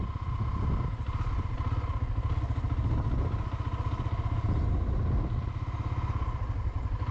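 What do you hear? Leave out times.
Honda Twister 250 motorcycle's single-cylinder engine running.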